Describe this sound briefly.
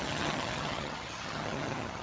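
Small sea waves breaking and washing up a sandy shore.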